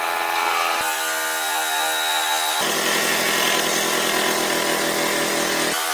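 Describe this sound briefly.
Benchtop scroll saw running and cutting through wood, a steady machine hum with overtones whose tone shifts abruptly several times.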